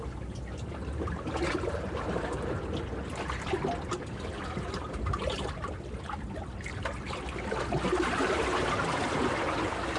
Villefranche-sur-Mer, France - Villefranche sea sounds
Sounds of the waves being broken up from within the rocky jetty. Mics were under some rocks and close to the water, so sounds from outside the jetty are reduced.
(Zoom H4n internal mics)